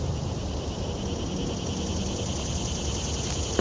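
Insects chirring steadily in the background over a low rumble, with one sharp click of a knife blade against the wooden board near the end.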